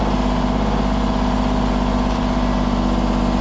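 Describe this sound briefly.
Mini excavator's diesel engine running at a steady speed while digging out the driveway base.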